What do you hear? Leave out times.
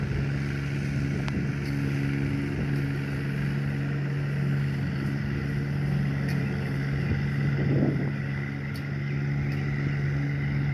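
A motor or engine drones steadily at one constant pitch.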